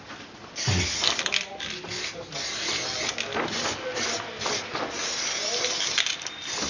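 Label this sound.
spray can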